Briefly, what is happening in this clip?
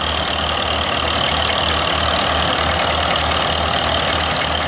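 Belarus tractor's diesel engine running steadily under load, belt-driving a grain thresher, with a regular low beat from the engine under the thresher's steady rushing drum noise.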